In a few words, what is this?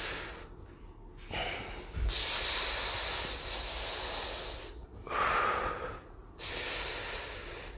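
breathing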